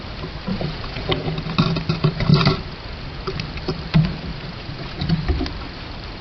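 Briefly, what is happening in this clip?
Red squirrel scrabbling and knocking right beside the trail camera.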